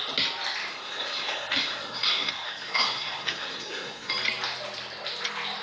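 Metal spoon clinking and scraping against a ceramic bowl of fried noodles, several sharp ringing clinks with the loudest a little over two and a half seconds in, between wet eating and slurping sounds.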